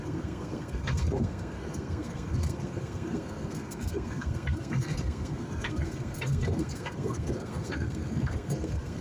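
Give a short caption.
A 1978 Volkswagen Fusca (Beetle) driving, heard from inside the cabin: the air-cooled flat-four engine running under steady road noise, with scattered light clicks and rattles.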